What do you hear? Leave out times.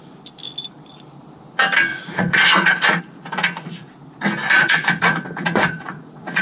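Irregular bursts of sharp metal clinks and clatters from hand assembly of a sawmill: the sheet-steel blade cover is handled and fitted onto the saw head, and loose bolts and washers clink.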